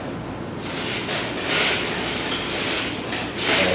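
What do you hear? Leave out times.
A classroom window being slid open: a few short scraping, sliding swishes, with quiet voices in the room.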